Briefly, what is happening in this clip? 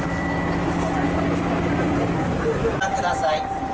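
Diesel railcar heard from inside the cabin, under way: the engine pulls with steady rail noise.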